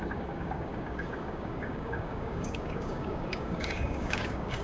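Steady low rumble of city street noise with scattered sharp clicks and knocks, bunched together from about two and a half seconds in.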